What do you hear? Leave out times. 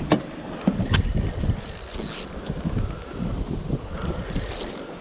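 Wind buffeting the microphone while a spinning reel is cranked against a hooked fish.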